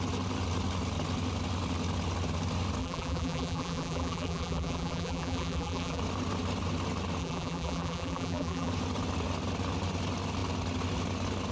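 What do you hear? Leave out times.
Offshore racing powerboat engines idling with a steady low rumble.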